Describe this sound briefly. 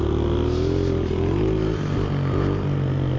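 Small single-cylinder 70cc pit bike engine running under way, loud and close, its revs climbing in short repeated rises and dropping back as the rider works the throttle and shifts gears.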